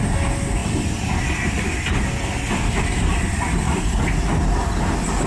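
Steam train running along the line: a steady rumble and hiss with occasional knocks from the wheels and running gear, the sharpest about one and a half seconds in.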